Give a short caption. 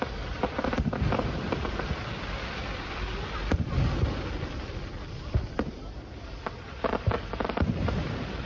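Fireworks display: about a dozen sharp bangs of shells bursting overhead, some coming in quick runs, each trailing off in a low echo.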